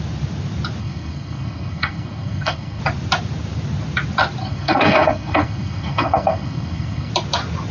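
Computer mouse clicking and its scroll wheel ticking as a web page is scrolled: scattered, irregular clicks, with a quick run of them about four and a half seconds in and a pair near the end.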